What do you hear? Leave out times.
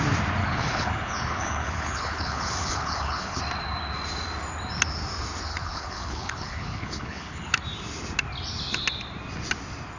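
Woodland birdsong: several songbirds singing with many short, high chirps and warbles over a steady background hiss.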